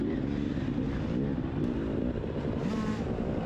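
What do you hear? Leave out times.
Dirt bike engine heard from on board the bike, revving up and down over and over as the rider works the throttle through a rough dirt trail.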